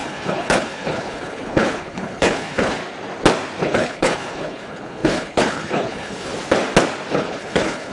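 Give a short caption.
A 200-gram consumer fireworks cake (Wheelie) firing a long string of shots.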